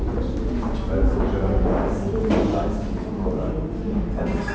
cologne, stadtgarten, atelier kaler
vernissagepublikum im ateier von m.kaler
stereofeldaufnahmen im september 07 nachmittags
project: klang raum garten/ sound in public spaces - in & outdoor nearfield recordings
2 May